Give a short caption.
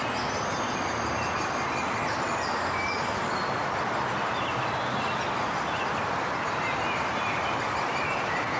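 Steady outdoor background noise with faint bird calls and chirps scattered through it, some high and thin.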